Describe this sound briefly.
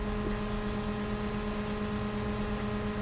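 Steady electrical hum with a buzzy, many-toned pitch.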